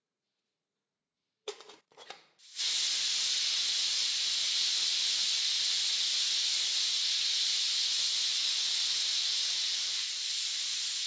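Prestige pressure cooker whistling: steam spurts out from under the weight valve a few times, then vents in a loud, steady hiss for about nine seconds before cutting off suddenly, with one short puff after. The whistle is the sign that the cooker has reached full pressure, one of the 6–8 whistles the recipe counts on a low flame.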